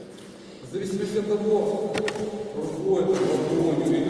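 A man talking, starting about a second in after a short pause.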